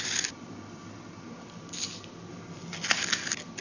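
Foil-lined paper powder packet crinkling as it is pulled open and handled, in four short crackly bursts, with a plastic scoop going into it near the end.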